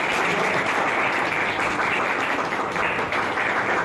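A group of people clapping together: steady, dense applause.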